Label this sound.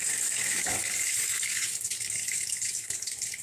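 washing machine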